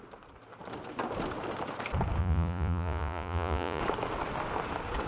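Electric golf cart rolling over gravel: a steady hiss of tyres crunching on stones, with a low rumble joining about two seconds in.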